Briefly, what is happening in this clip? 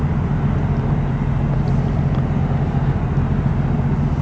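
Boeing 747-8F's four GEnx turbofan engines running at taxi power, a steady low rumble.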